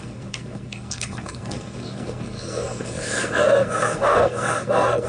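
Chewing, then a few short, sharp breaths blown out through pursed lips in the second half, the huffing of someone whose mouth is burning from very spicy chicken wings. A low steady hum runs underneath.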